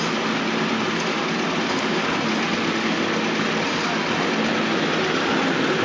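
A steady, even hiss, with two faint short ticks near the middle.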